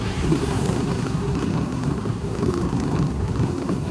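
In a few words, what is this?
cat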